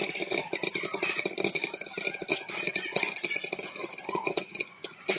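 White jowar (sorghum) kernels popping dry, without oil, in a lidded pan: a dense, rapid crackle of many small pops.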